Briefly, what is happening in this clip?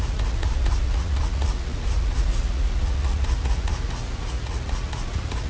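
Graphite pencil hatching on sketchbook paper: rapid, closely repeated short scratchy strokes as curved shading lines are laid down with a pencil going dull, over a steady low hum.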